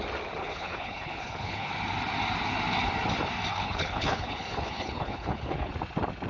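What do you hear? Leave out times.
Farm tractor's diesel engine running steadily as the tractor works across the field pulling a seed drill.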